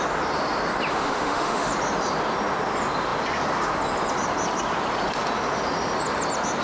Sunday morning in a rather quiet neighbourhood, distant church bells ringing, singing birds (mainly blackbirds and pigeons), a neighbour at his trash can, a distant train passing by, a plane crossing high above; Tascam DR-100 MK III built-in uni-directional stereo microphones with furry wind screen
Kronshagen, Germany, 10 March 2019